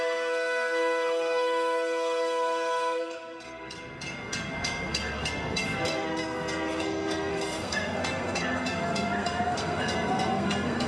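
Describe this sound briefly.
Leslie RS-3K three-chime air horn on a BNSF GP25 locomotive blowing long, screeching-loud blasts.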